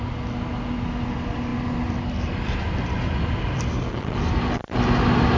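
ICECO VL75ProD 12-volt compressor fridge running, a steady hum with a held low tone, drawing about 40 watts. It cuts out briefly about four and a half seconds in and comes back louder.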